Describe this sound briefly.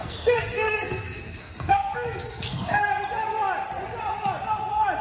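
A basketball game in play on a hardwood gym floor: the ball bounces repeatedly and voices carry through the echoing hall.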